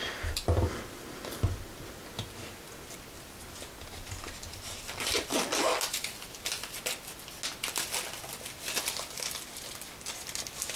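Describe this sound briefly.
Clear plastic shrink-wrap being torn open and pulled off a cardboard software box.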